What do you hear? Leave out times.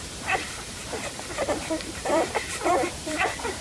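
Five-day-old golden retriever puppies squeaking and whimpering while they nurse: many short, faint, high cries that waver in pitch, scattered one after another.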